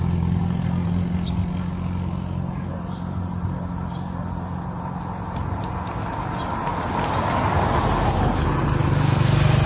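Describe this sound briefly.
Motor vehicles passing on a road, with three pass-bys swelling and fading.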